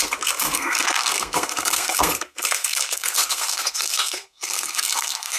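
Stiff clear plastic blister packaging crinkling and crackling as it is worked and peeled off its cardboard backing card to free a padlock, with two short pauses.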